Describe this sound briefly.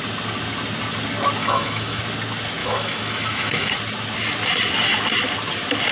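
Sewer inspection camera inside a lined drain pipe: a steady low hum and a water-like hiss.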